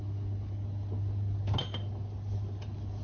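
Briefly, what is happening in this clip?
Induction hob humming steadily while breaded fish fillets fry in a covered pan.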